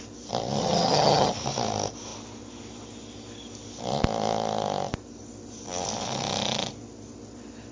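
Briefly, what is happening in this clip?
Boston terriers snoring.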